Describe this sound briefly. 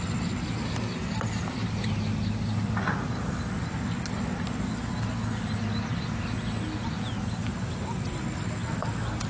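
A hand splashing and sloshing in shallow muddy water in irregular bursts.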